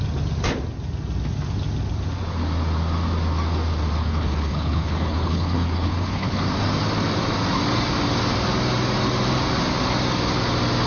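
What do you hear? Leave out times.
Dodge M37 truck's engine pulling under load as the truck drives off-road, heard close from the hood.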